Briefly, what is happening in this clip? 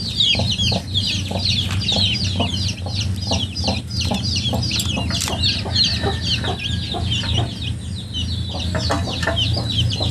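Birds chirping rapidly and without pause, quick high falling chirps over a low steady hum, broken by a few sharp clicks.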